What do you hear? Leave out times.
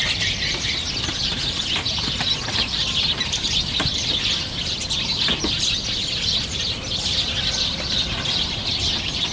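A dense, continuous chorus of birds chirping and calling.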